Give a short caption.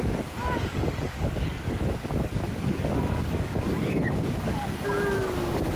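Ocean surf breaking and washing around the shallows, with wind buffeting the microphone, and scattered short shouts and voices from people in the water.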